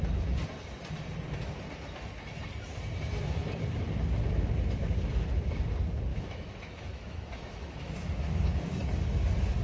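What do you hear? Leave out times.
Freight cars, covered hoppers and tank cars, rolling past at a grade crossing.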